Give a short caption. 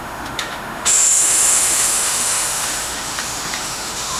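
Aerosol can of DAP Weldwood Multipurpose Spray Adhesive spraying onto the back of a paper print.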